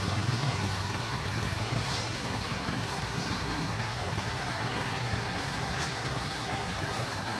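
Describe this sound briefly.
Steady outdoor background noise.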